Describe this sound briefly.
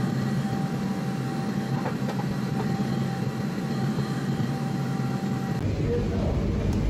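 Steady, loud rumble of a commercial gas wok range and kitchen ventilation running, with a metal ladle now and then knocking against the steel wok.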